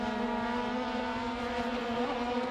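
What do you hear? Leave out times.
Radio-controlled model racing boats' small two-stroke engines running flat out, a steady high-pitched buzz whose pitch dips and rises slightly as the boats turn.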